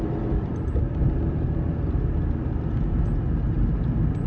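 Steady low road and engine rumble of a moving car, heard inside the cabin.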